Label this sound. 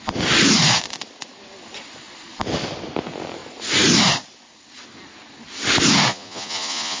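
bottle rocket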